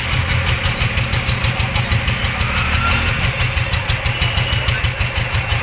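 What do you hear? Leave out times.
Vehicle engine idling, heard from inside the vehicle, with a fast, even pulse that holds steady throughout. A few short high beeps sound over it.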